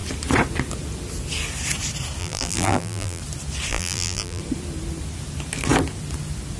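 Clear plastic sheet protectors in a ring binder crackling and rustling as the pages are turned: a few sharp crinkles, the loudest near the end, over a faint rustle.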